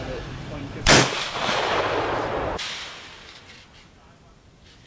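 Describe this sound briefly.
300 Blackout AR-style pistol firing subsonic rounds.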